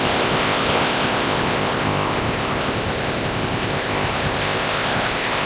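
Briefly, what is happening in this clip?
A waterfall about 28 m high, rushing steadily and running full after heavy rain.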